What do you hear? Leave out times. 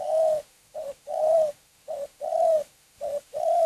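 Spotted dove cooing.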